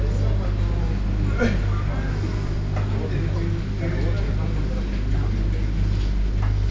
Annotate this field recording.
Brussels, Place Jules Dillens, Primus Automatic Laundry Wash, World Listening Day 2011.